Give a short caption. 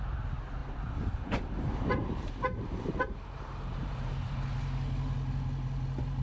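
A Dodge Challenger Scat Pack's 392 HEMI (6.4-litre) V8 idling steadily.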